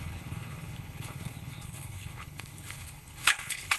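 A motor running with a steady low, pulsing hum that slowly fades, with two sharp clicks a little before the end.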